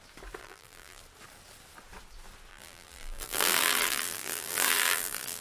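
Dry corn being handled: a loud, dry crunching rustle that starts about three seconds in and comes in two long spells.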